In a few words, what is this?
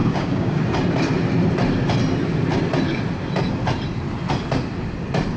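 freight train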